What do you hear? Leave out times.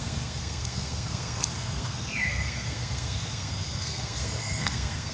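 Steady low rumble of outdoor ambience.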